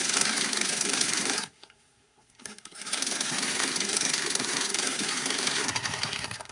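Small hand-cranked plastic circular knitting machine being cranked round, its needles clattering steadily as it knits rounds. The clatter stops for about a second near one and a half seconds in, resumes, then thins into a few clicks and fades near the end.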